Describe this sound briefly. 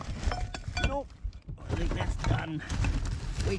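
Gloved hands rummaging through household rubbish in a bin: paper, plastic and cardboard rustling, with knocks as items are shifted. A heavy low rumble runs underneath.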